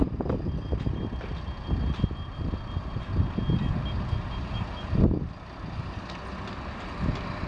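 Wind buffeting the microphone with a low rumble, and a faint high-pitched tone from about a second in that breaks into short beeps before stopping about five seconds in.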